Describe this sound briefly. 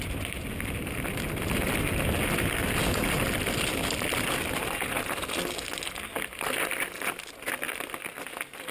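Mountain bike rolling downhill over a rocky, gravelly dirt trail: tyres crunching on loose stones and the bike rattling over bumps, with sharp knocks throughout.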